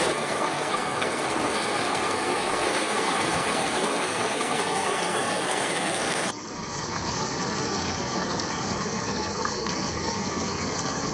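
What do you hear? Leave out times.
Steady rushing of river water flowing over a rocky bed.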